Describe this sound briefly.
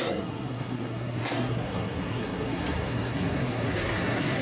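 Semi-trailer landing gear being cranked by hand, stiff and hard to turn.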